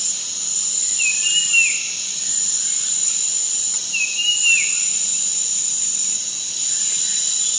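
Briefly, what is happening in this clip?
Forest ambience: a steady, high-pitched insect trill.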